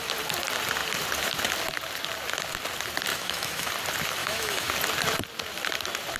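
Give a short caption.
Rain falling, with a steady hiss dotted by many sharp, close drop hits.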